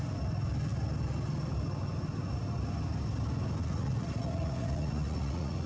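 Loud, steady low rumble, even throughout, with a faint thin high whine held above it.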